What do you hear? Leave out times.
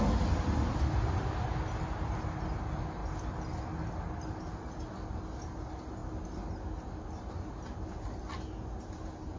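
Wind chimes ringing.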